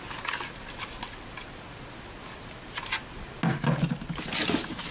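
A clear plastic bag of small plastic toy tools rustling and its pieces lightly clicking as it is handled, with a single knock about three and a half seconds in, then busier crinkling of plastic until the end.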